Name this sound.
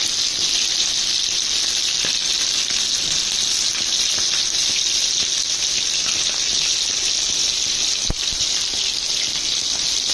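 frying food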